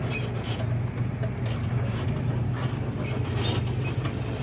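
John Deere 5105 tractor's three-cylinder diesel engine running steadily as it pulls a trolley loaded with soil, with irregular clicks and rattles over the engine's hum.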